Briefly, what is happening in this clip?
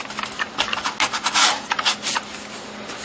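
Stiff bristles of a wide flat paintbrush scraping and tapping across a canvas and the masking tape on it.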